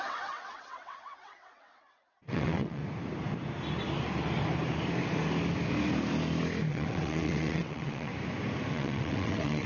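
A hiss fades out over the first two seconds, then after a short break, close city traffic: motorcycle and car engines running and passing, with a steady engine hum and road noise.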